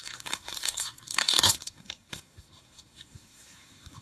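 Baseball card pack wrapper being torn open and crinkled, in several loud rustling bursts over the first two seconds, followed by a few faint clicks as the cards are handled.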